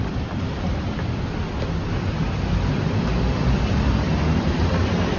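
Steady rumble of city road traffic, growing slightly louder toward the end.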